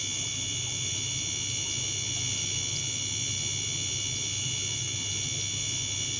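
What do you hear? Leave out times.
Ultrasonic water-tank rig with a small liquid-circulation pump running: a steady high-pitched whine of several tones over a low, even hum.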